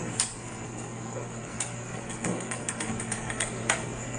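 Screwdriver turning a screw in an air rifle's wooden stock: scattered metal clicks with a quick run of light ticks in the middle, over a steady background hum.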